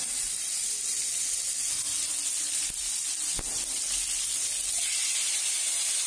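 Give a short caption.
Strips of salo (salted pork fat) sizzling as they render in a dry-heated frying pan.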